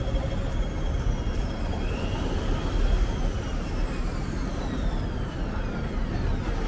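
Street traffic: a vehicle passing close by with a high whine that rises and then falls in pitch as it goes past, over a steady low rumble of traffic. A sharp click near the end.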